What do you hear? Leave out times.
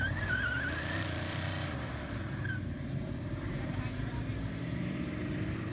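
Classic cars accelerating hard away from a standstill, engines revving.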